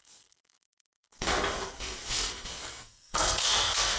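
A moment of silence, then about two and a half seconds of knocking and rattling from a louvered closet door being handled and opened, loudest near the end.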